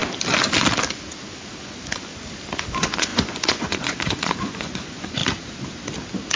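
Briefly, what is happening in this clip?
Scissors snipping open a thin plastic toy bag.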